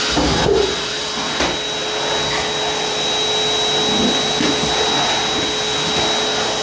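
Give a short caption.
Henry cylinder vacuum cleaner running steadily with a constant whine, its floor tool working over a runner rug and the hardwood floor under it. A few short knocks of the tool and wand.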